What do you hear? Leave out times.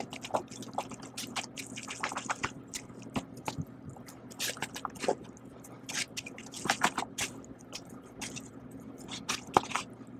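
Rustling, crinkling and sharp clicks of Doll instant bowl noodle cups, their peeled-back lids and seasoning sachets being handled, over a faint steady hum.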